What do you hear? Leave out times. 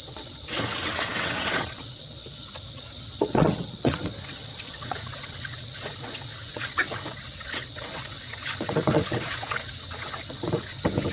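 Steady high-pitched insect chorus, crickets or cicadas chirring without a break.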